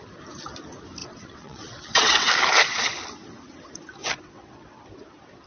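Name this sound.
cast net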